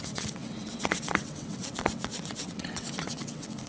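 Cotton makeup pad rubbing polish into a stainless-steel watch case by hand: a faint, scratchy rubbing with a few light clicks scattered through it.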